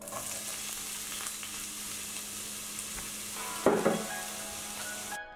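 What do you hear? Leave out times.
Chopped onion sizzling in hot oil in a frying pan.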